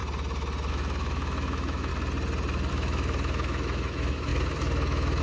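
Swaraj 855 FE tractor's diesel engine running steadily at low revs as the tractor reverses up to a trolley to hitch it, its note briefly uneven about four seconds in.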